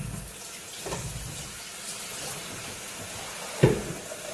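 Pancake batter sizzling on an electric griddle as a steady soft hiss, with a single knock near the end.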